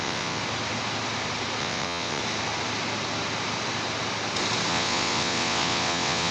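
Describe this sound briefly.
Steady, loud rushing hum of idling diesel bus engines and their air-conditioning in the bus garage.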